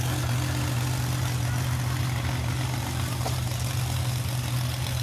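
Monster truck engine running at a steady idle, a deep, unchanging drone with no revving.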